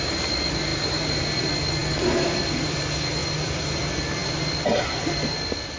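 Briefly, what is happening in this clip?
Victorian Railways A2-class 4-6-0 steam locomotive A2 986 standing with steam up.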